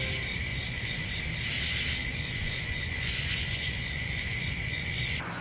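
Crickets chirring steadily in a high, even tone, cutting off suddenly near the end.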